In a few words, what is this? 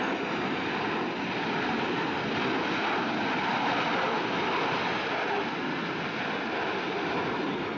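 jet engine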